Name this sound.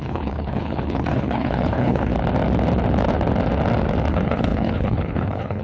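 rocket engine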